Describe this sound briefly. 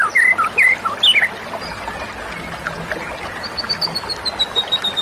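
White-rumped shama singing: varied phrases of quick whistled notes and trills, one of them a long series of notes falling steadily in pitch, with a faint steady hiss beneath.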